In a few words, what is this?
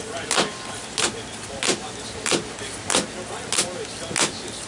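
trading cards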